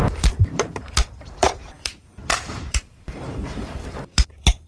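Film clapperboard snapping shut again and again: about a dozen sharp clacks, unevenly spaced, with near silence between them.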